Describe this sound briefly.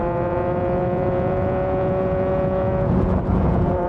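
Yamaha MT-09's inline three-cylinder engine through a Yoshimura R55 slip-on exhaust, ridden at road speed. The engine note holds steady in stretches and steps up or down several times with gear changes.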